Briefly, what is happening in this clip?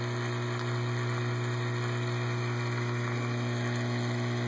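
Steady low electrical hum of running reef aquarium equipment.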